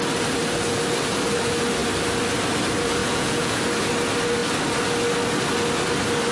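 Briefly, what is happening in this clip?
Fish feed processing machinery running: a steady mechanical noise with a constant hum that holds unchanged throughout.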